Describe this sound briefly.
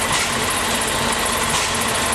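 Large vintage stationary air compressor with a big flywheel running steadily: a fast, dense mechanical clatter.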